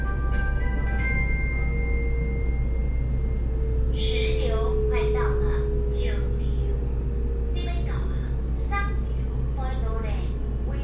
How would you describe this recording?
In a railway carriage, from Linnei Station toShiliu Station